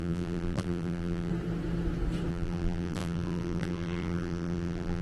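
Steady low machine hum with a few faint, sharp taps.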